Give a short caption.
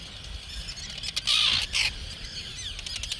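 A colony of terns and black skimmers giving alarm calls overhead: many overlapping sharp calls.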